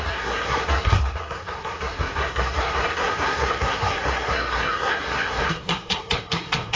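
Whipple-supercharged LT1 V8 cranked on its starter for its first start after a rebuild, on open headers. It runs for about six seconds, then turns over in slower, separate pulses for about a second and stops without settling into an idle.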